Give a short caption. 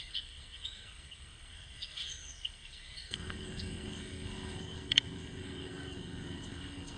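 Outdoor wetland ambience: a steady high-pitched insect drone.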